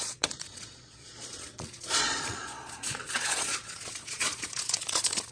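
Foil trading-card pack wrapper crinkling and tearing as it is ripped open, in repeated crackly bursts from about one and a half seconds in, after a single sharp click near the start.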